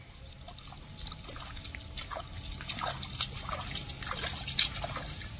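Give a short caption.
Barefoot footsteps splashing and squelching through shallow water on a muddy path. Behind them run a steady high-pitched whine and short chirps.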